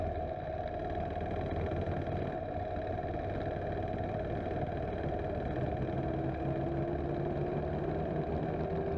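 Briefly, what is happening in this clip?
Mini bike's small gasoline engine running steadily under way.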